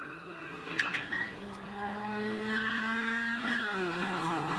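Small hatchback's engine revving hard through the corners of a kart track, its pitch holding high and then dropping and wavering about three and a half seconds in as the driver lifts or shifts. Tyres squeal briefly about a second in.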